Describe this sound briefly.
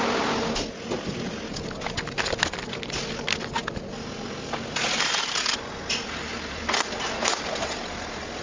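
Food-factory machinery running, with steady hum and frequent clicks, knocks and clatter of pouches and equipment.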